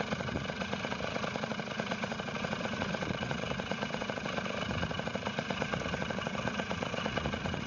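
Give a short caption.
Yamaha MT125 Elsinore's two-stroke single-cylinder engine idling steadily through its custom muffler, with a few brief rises in engine speed.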